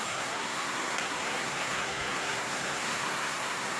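A steady rushing noise with no change in level, and a single short click about a second in.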